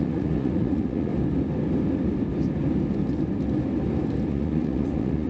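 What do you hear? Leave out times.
Steady cabin noise inside an Airbus A320 in flight: the jet engines and the rush of air, a deep even roar.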